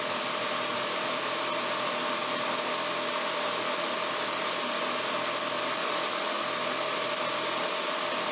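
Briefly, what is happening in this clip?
AeroTrek A240 light sport aircraft's engine and propeller at takeoff and climb power, heard inside the cockpit.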